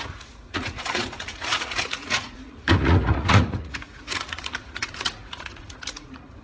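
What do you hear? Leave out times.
Clicking, knocking and rustling of plastic food containers and wrapped packages being taken off refrigerator shelves.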